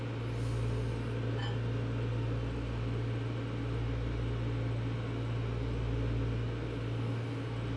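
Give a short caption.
Microwave oven running with a clump of hair inside.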